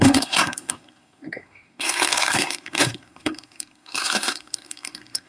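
Clear plastic bag crinkling as a bagged microphone-stand part is handled, in two bursts, about two seconds in and again about four seconds in. A few sharp knocks come first.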